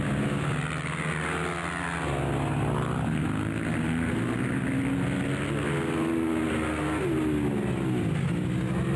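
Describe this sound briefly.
Off-road motorcycle engine revving hard and easing off again and again, its pitch climbing with each burst of throttle and dropping away.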